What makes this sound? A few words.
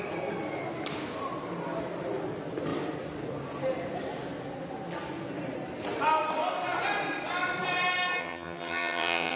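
badminton shuttlecock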